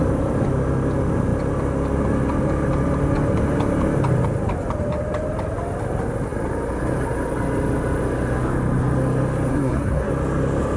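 KSR Moto GRS 125 motorcycle engine running steadily at low road speed, heard muffled through a helmet microphone as a low hum with a few faint ticks.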